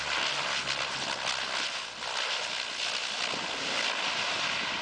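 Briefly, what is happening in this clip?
De Havilland Canada Dash 8 turboprop landing: the engines and propellers build to a loud rushing whine as the aircraft touches down and passes.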